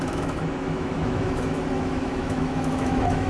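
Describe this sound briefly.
Okinawa Urban Monorail (Yui Rail) 1000-series train heard from inside the car while running at speed: a steady running rumble with a constant low motor hum.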